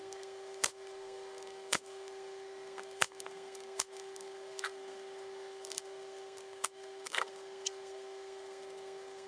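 Pneumatic nail gun firing nails into a wooden threshold ramp: five loud sharp shots about a second apart, with a few lighter clicks and short hisses between them. A steady hum runs underneath and cuts off just before the end.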